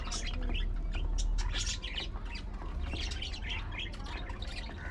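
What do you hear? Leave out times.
A flock of pet budgerigars chattering: a continuous stream of short, high chirps and squawks.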